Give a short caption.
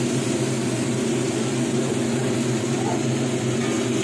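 Noodles, cabbage and meat sizzling in a wok as they are stirred and tossed with a utensil, with occasional scrapes and clicks, over a steady hum.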